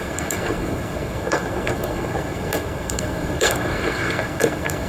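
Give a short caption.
Lock pick working the pins inside a Master Lock 570 padlock's keyway under tension from a tension wrench: scattered sharp clicks with several short scraping rasps.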